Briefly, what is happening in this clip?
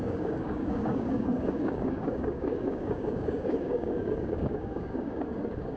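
Historic MUNI F-line streetcar running along its rails, heard from inside the car: a steady low rumble and rattle of the wheels on the track.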